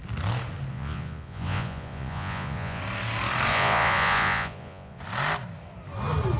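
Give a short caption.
Mud truck's big engine revving hard over and over, its pitch sweeping up and down as the tyres spin and throw dirt. Several short, sudden gaps break the sound.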